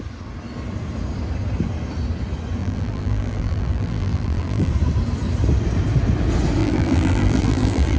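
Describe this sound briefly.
A CSX double-stack intermodal train's container well cars rolling past on the rails.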